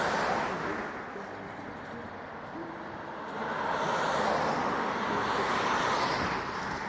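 Race-convoy vehicles driving past close by, one after the other: a van just at the start, then another van with a car behind it from about three and a half seconds in. Each pass is a swell of engine and tyre noise that rises and fades.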